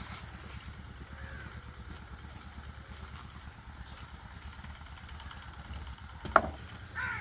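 Outdoor ambience: a steady low engine rumble, a single sharp knock about six and a half seconds in, and a crow cawing once near the end.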